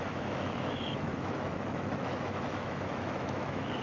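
Harley-Davidson Fat Boy's V-twin engine running steadily at cruising speed, mixed with a steady rush of wind and road noise.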